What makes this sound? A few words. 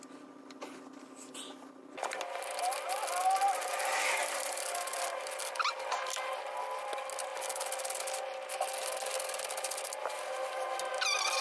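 ratchet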